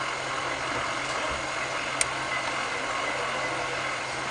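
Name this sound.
background hum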